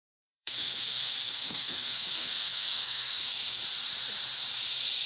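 Silence, then, a little under half a second in, a loud steady hiss starts abruptly and carries on.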